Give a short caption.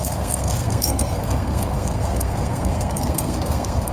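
A dog moving about on frosty grass: rustling and light crunching, with scattered sharp clicks and jingles, over a low steady rumble.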